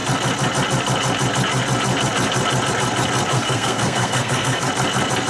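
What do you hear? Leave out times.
Milling machine cutter running at about 400 rpm and cutting metal, with a fast, even chatter as it bites.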